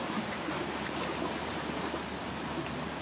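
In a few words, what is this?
water splashing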